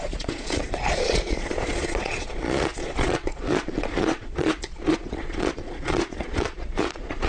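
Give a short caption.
Close-miked crunching and chewing of frozen matcha ice: a continuous run of rapid, crisp crunches as the ice is bitten and ground between the teeth.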